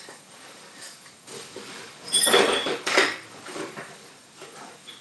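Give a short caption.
Small loose metal parts clinking and rattling in a plastic tub as they are rummaged through: about six separate clatters, several with a brief metallic ring.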